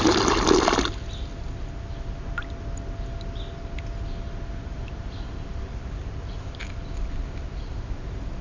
Drinking Fountain at Parc de Monterols in Barcelona
Barcelona, Spain